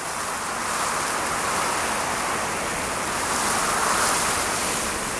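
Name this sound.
wind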